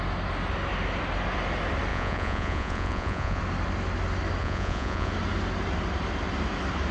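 Scania 770S's 16.4-litre V8 diesel idling steadily, deep and low.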